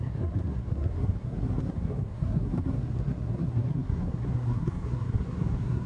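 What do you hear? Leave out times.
Motorcycle engine running steadily at cruising speed, with wind rushing over the handlebar-mounted microphone.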